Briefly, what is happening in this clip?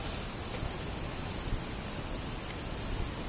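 Night insects calling.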